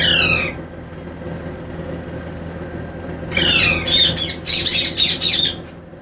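Caged birds squawking: a harsh falling call at the start, a rapid run of squawks in the middle, and one more near the end.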